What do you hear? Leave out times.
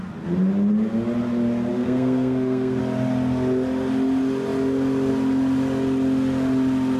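Straight-piped 2002 Ford Ranger's 4.0-litre V6 revving hard through burnouts and donuts, the rear tires spinning with a hiss of tire noise.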